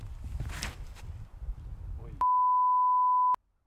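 A censor bleep: a loud, steady, pure beep lasting about a second, starting a little past the middle, with all other sound cut out around it and briefly after it. It most likely covers a curse at a drive that slipped out of the hand. Before it there is wind rumble on the microphone and the scuffs of the thrower's run-up and release.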